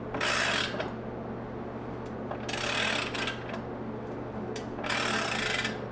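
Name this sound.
ratchet wrench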